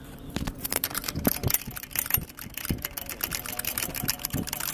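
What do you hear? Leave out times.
Ring spanner turning a nut onto a motorcycle's footrest mounting rod.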